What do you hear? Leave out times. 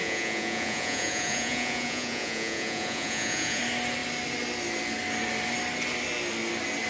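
Shark Rocket Apex stick vacuum with a self-cleaning brush-roll head running on carpet.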